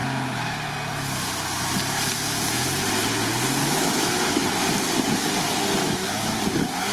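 Off-road 4x4's engine revving up and down as it churns through deep swamp mud, the tyres spinning and throwing mud and water.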